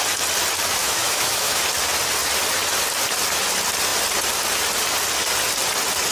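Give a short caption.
Steady rain: an even hiss with scattered faint drop ticks, unchanging throughout.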